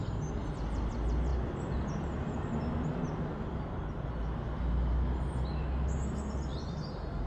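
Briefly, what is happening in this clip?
Outdoor ambience.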